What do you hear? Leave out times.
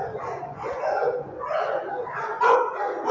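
Several shelter dogs barking over one another without a break.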